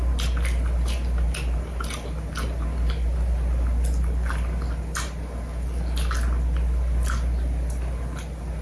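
Close-up wet mouth sounds of eating: chewing and sucking sauce off the fingers, with irregular lip smacks and clicks over a low steady hum.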